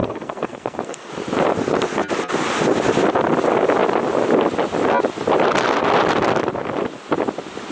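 Strong typhoon wind blowing on the microphone in gusts, rising and falling, with heavy surf breaking against the sea wall underneath.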